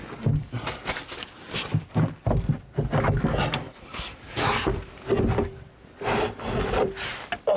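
A heavy wet lead-acid battery being worked out of its battery box: an irregular run of knocks, clunks and scrapes as it slides and bumps against the box.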